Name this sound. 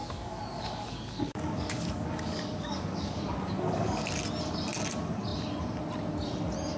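sparrow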